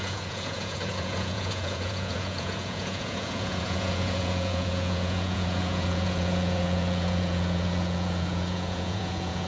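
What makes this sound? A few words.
combine harvester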